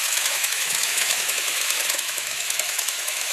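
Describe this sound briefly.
KATO N-gauge model trains running on the track: a steady high whirr with fast, dense clicking of the small wheels over the rails and joints.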